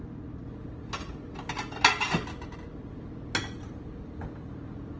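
Ceramic plates clinking and clattering as one is taken down from a stack on a cabinet shelf and handled at the countertop. The loudest burst of clatter comes about two seconds in, with a single knock about three and a half seconds in.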